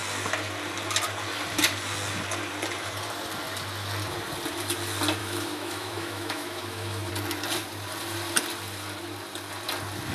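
Small drum concrete mixer running with a steady motor hum, with scattered knocks and rattles.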